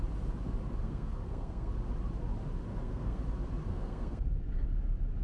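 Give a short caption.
Steady low rumble of a ferry under way, heard on its open deck.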